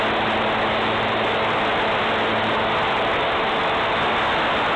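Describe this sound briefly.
Small aircraft's engine and propeller droning steadily in flight, heard on board under heavy wind rush.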